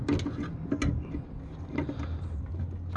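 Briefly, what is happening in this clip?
Flathead screwdriver tip prying at a plastic wiring-connector tab, giving several sharp, irregular ticks and clicks of metal on plastic.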